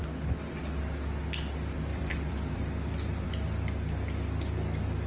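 Young macaque chewing and smacking while it eats by hand, giving scattered soft wet clicks, over a steady low hum.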